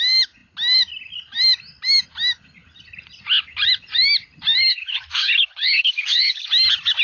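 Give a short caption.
Sooty-headed bulbul screaming in distress while held in the hand.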